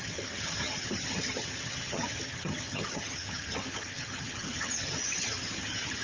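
Steady high-pitched insect chorus, with a few faint ticks.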